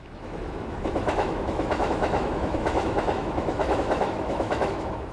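Hanshin Mukogawa Line train running on the rails, the sound coming up over the first second and dying away near the end.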